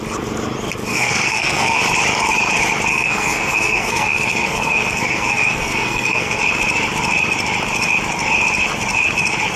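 Spinning fishing reel being cranked, its gears giving a steady whirr with a rhythmic ripple as line is reeled in on a hooked fish. The whirr starts right after a sharp click about half a second in.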